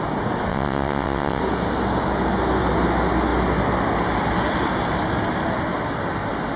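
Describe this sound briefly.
Steady city street traffic noise.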